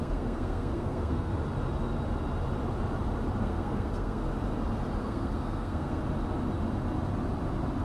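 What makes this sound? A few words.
airliner cabin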